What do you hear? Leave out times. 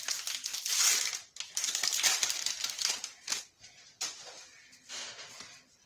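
Foil wrapper of a Magic: The Gathering booster pack crinkling as it is opened by hand.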